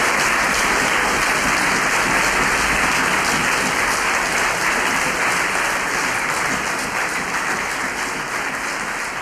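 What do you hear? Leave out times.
Concert audience applauding steadily after an orchestral piece ends.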